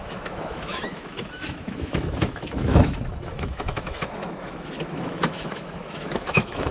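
Clattering knocks and creaks aboard a sailboat under way, with one heavy thump about three seconds in and a short squeak near the end.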